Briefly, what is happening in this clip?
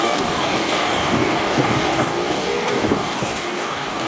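Inland motor tanker barge passing close: a steady rush of water along its hull and bow wave, under a low engine hum that wavers in pitch now and then.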